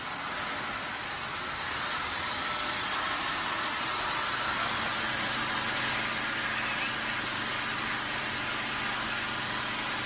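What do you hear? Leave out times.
Snack pellet production line machinery running: a steady mechanical drone with motor whine.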